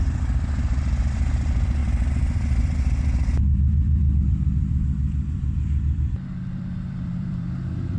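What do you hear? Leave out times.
Mercedes-AMG GT S engine running.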